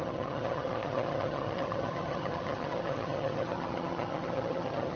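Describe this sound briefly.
Shop machinery running steadily.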